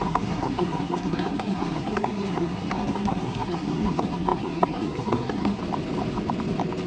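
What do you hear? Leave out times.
Steady drone of a moving vehicle heard from inside the cab.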